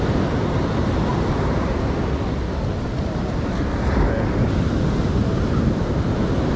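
Ocean surf: waves breaking and washing up the beach in a steady, continuous wash of noise.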